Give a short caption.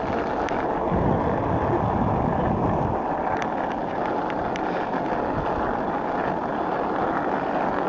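Steady rushing noise of a bicycle ride, wind on the microphone and rolling tyres.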